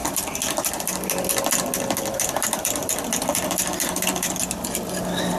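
Waffle batter being beaten by hand in a glass bowl, the utensil clicking rapidly and unevenly against the side of the bowl, several taps a second, as air is whisked into the mix to make it smooth and fluffy.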